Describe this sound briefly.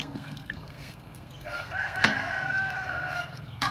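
A knife slicing green banana over a basin of water, with small clicks, drips and splashes.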